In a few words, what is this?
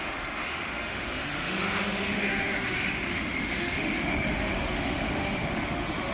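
drone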